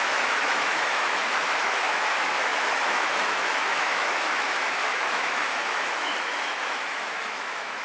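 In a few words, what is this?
audience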